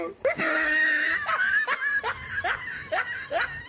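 A person's high-pitched laughter: a held cry, then a run of short laughs, each rising sharply in pitch, about two or three a second.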